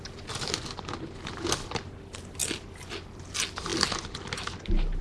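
Close-up crunching and chewing of wavy potato chips: irregular crisp crunches bitten and chewed through, with a brief low thump about four and a half seconds in.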